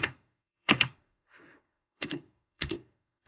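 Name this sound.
mechanical keyboard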